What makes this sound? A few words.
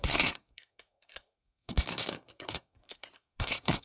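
LEGO bricks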